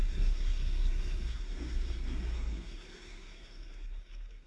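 Small motorcycle engine running under throttle with heavy wind rumble on the microphone, easing off about three seconds in, after which only a low hum and a few light knocks remain.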